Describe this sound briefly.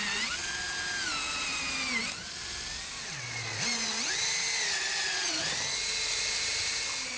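Power drill with a large twist bit boring through a 3/4-inch StarBoard (HDPE plastic) spacer. The motor's whine dips in pitch and recovers several times under load.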